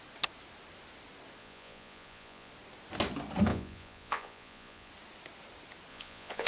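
Door of a Candy GO4 front-loading washing machine being opened at the end of a cycle: two light clicks, then the door pulled open with a clunk and rattle about three seconds in. A few light clicks and knocks follow near the end as a hand reaches into the steel drum.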